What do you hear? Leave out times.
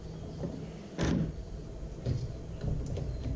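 Screwdriver working at the plastic housing of a Mosquito Magnet Patriot Plus power head.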